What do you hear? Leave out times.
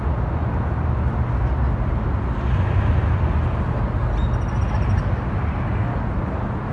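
City street ambience.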